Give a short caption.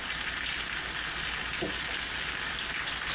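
Ribeye steak sizzling in a hot pan, a steady crackling hiss.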